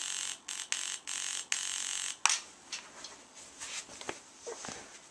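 Choppy bursts of loud static-like hiss for about two and a half seconds, from the audio feed that is jittering the homemade CRT oscilloscope's trace. The hiss cuts off with a sharp click, followed by a few faint clicks.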